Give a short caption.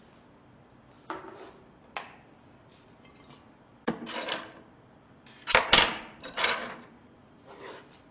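A frying pan being scraped and knocked with a utensil as fried rice is served out of it onto a ceramic plate: irregular scrapes and clacks.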